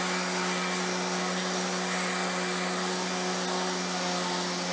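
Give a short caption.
Random orbit sander with a 40-grit disc running against cast iron, with a canister vacuum cleaner hooked to its hose drawing off the dust. Both motors run steadily, giving an even, pitched hum over the rushing of air and the sanding.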